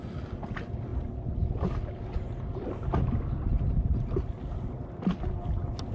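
Small fishing boat at sea: wind rumbling on the microphone and water moving against the hull, under a faint steady hum. Scattered light knocks, with one sharp, loud knock about five seconds in.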